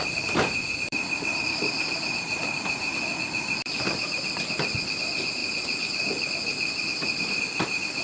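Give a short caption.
Crickets trilling steadily in the background, a constant high chirring.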